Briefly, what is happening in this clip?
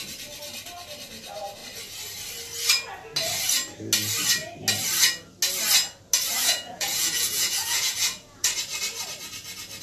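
Steel hand file rasping along a machete blade to sharpen it. The strokes come in a fast continuous run.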